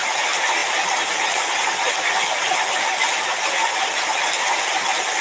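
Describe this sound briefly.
Steady background hiss of room noise, with no distinct events.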